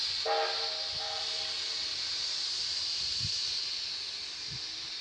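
A steam locomotive letting off steam: a loud, steady hiss that eases off near the end. A short pitched note sounds about half a second in.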